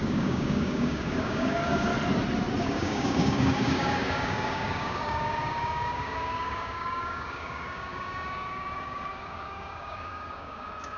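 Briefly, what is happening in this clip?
DB S-Bahn electric multiple unit pulling away from the station and accelerating.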